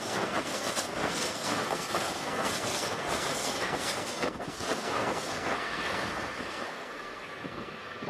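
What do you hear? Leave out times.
Freight train of tank wagons rattling loudly past at speed, its wheels clattering fast over the rails.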